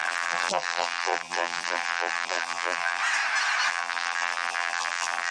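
A huge flock of lesser snow geese calling overhead: a dense, steady din of countless overlapping honks. Between about a half and two and a half seconds in, a nearer series of about eight calls stands out, each falling in pitch.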